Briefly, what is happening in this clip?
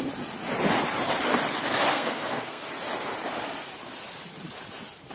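Skis hissing and scraping over packed snow on a downhill run, with wind rushing over the phone's microphone.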